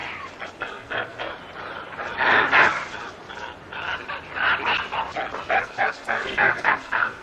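A troop of rhesus macaques calling during a fight between groups. Many short calls overlap, loudest about two and a half seconds in.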